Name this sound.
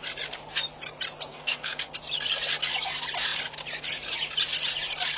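birds and insects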